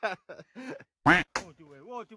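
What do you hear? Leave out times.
A man laughing loudly in several short bouts, rising and falling in pitch.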